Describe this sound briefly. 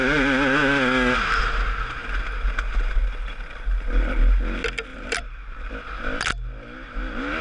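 Husaberg TE 300 two-stroke single-cylinder enduro engine running hard off-road, its pitch swinging up and down as the throttle opens and closes, with wind noise and scattered sharp knocks.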